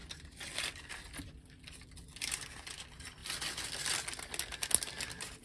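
Small clear plastic parts bag crinkling and rustling softly as it is handled, irregular, with a sharper rustle about four and a half seconds in.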